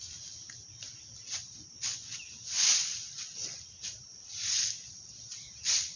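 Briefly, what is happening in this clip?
Dry leaf litter rustling and crunching in a run of uneven swishes as a person gathers and clears leaves and debris from the forest floor by hand.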